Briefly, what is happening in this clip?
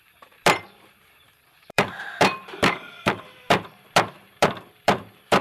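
Steel cleaver chopping fish on a wooden cutting board, mincing it into a paste: three single strikes.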